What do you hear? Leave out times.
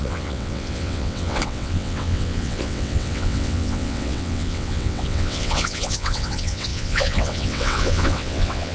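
Water sloshing and splashing around a person wading chest-deep and groping by hand in a hole in the bank, with a steady low rumble underneath.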